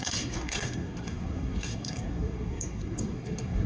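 Light clicks and rattles of a stainless steel watch bracelet and case handled in the fingers: a quick cluster of clicks in the first second, then a few fainter ones.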